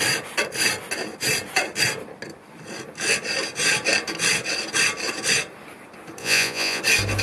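Hand file rasping across a steel plate dropout clamped in a vice, in quick repeated push strokes with two short pauses.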